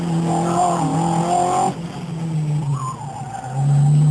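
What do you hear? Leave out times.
Alfa Romeo Giulia Super's freshly rebuilt racing twin-cam four-cylinder engine, heard from inside the cabin, revving up and dropping back again and again, with short dips in level where the throttle is lifted or a gear is changed.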